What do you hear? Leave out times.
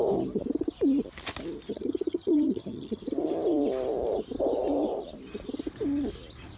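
Pigeons cooing.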